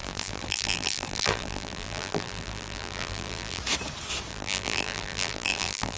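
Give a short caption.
Kitchen knife slicing carrot on a plastic cutting board.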